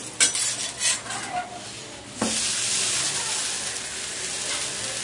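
Spatula scraping and tapping against a deep kadhai a few times, then about two and a half seconds in the bun dosa is flipped with a sudden knock and a steady sizzle of batter frying in hot oil takes over.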